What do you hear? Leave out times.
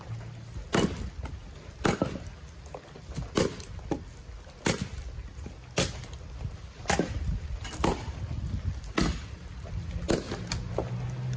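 Double-bit axe splitting firewood rounds.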